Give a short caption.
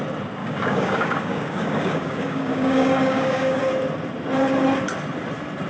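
Ring-gear lathe cutting the steel breech nut of an HP steam turbine module: a steady rattle of the gear drive and the tool working the metal.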